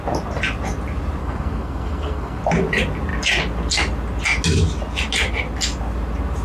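Close-miked ASMR eating sounds: a person slurping and chewing a mouthful of noodle soup, with sharp wet mouth clicks and smacks. Quiet at first, then a quick run of about a dozen clicks and smacks through the middle, one with a soft low thud.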